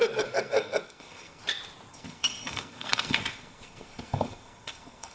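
Metal engine parts and hand tools clinking and knocking as the engine is taken apart, with one short ringing metal clink about two seconds in.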